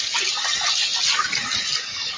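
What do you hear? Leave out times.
Kitchen tap running into a sink while dough is washed off hands, a steady rush of water with a few small knocks.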